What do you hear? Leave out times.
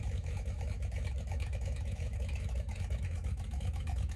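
Chevrolet Gen 6 big-block V8 marine engine.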